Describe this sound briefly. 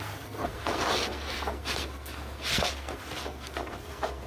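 Rustling and soft handling noises from a model-railway grass mat being spread and smoothed over a layout table.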